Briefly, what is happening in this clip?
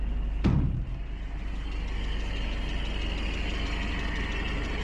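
Land Rover Series III pickup's four-cylinder engine idling steadily.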